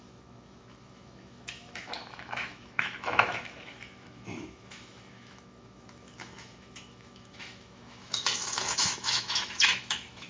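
Boiled crawfish being eaten by hand: scattered crackling clicks of shells being broken and peeled, with mouth sounds of eating, and a denser run of crackling and smacking near the end.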